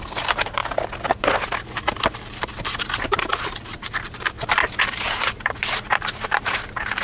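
Irregular clicks, crinkles and scrapes of kitchen handling: an aluminium foil pan lid being pressed and crinkled, then a spatula scraping and stirring thick macaroni and cheese in a glass baking dish.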